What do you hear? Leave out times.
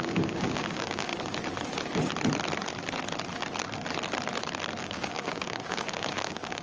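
Tobu Tojo Line electric commuter trains running over wet track.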